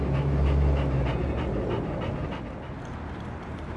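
Black Labrador retriever panting hard, a quick rhythm of about three or four breaths a second that fades out about halfway through. A low steady hum lies under the first second and a half.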